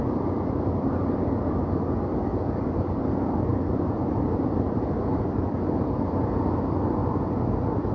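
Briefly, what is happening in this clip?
Downtown city ambience: a steady, even wash of distant traffic noise with a constant low hum running underneath, no single event standing out.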